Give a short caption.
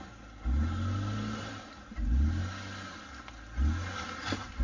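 A car engine revving in about five short bursts, each rising in pitch, as the vehicle works its way up over rock under load.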